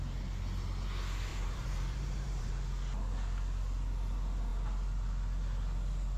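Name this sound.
vehicle engine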